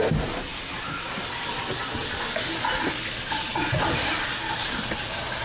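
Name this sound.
rustling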